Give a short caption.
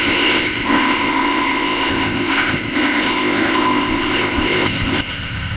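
Polaris Outlaw race quad's single-cylinder four-stroke engine under hard throttle, its pitch climbing and dropping again and again as the rider accelerates, shifts and backs off over the rough track. Several sharp knocks and clatter come late on as the quad hits bumps.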